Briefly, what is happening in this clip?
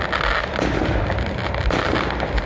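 Fireworks display.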